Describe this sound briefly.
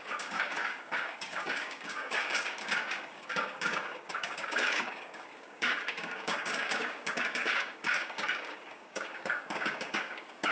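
Popcorn kernels popping in a clear-dome tabletop popcorn maker.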